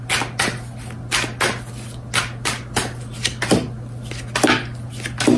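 A tarot deck being shuffled by hand, overhand: a string of sharp, irregular card slaps, about two or three a second.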